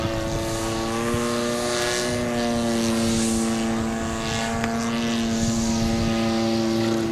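Giant-scale radio-controlled model airplane's engine and propeller droning steadily as the plane comes in to land and rolls out on the grass, the pitch shifting slightly about two seconds in.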